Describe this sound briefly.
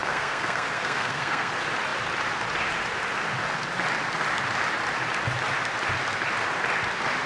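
Audience applauding steadily, a dense even clatter of many hands.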